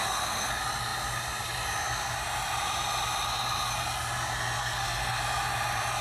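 Heat gun running on a low heat setting, its fan blowing a steady rush of air with a low hum underneath.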